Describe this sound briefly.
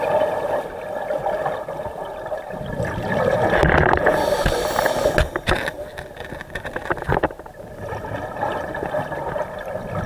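Scuba diver breathing through a regulator, heard underwater.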